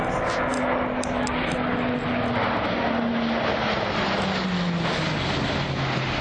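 E-2C Hawkeye's twin turboprop engines and propellers passing close by: a loud steady drone with a propeller hum that falls in pitch from about three seconds in as the aircraft goes past.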